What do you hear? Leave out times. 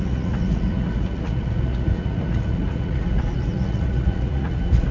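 Cabin noise of a Boeing 737-800 airliner heard from a passenger seat.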